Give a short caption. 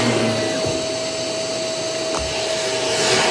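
Shark upright vacuum cleaner running steadily on carpet.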